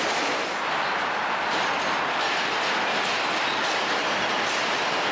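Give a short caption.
New York City subway trains on the Williamsburg Bridge's steel track, heard at close range: a steady, loud noise of wheels on rail as one train runs alongside.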